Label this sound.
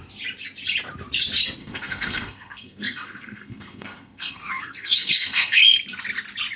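cockatiel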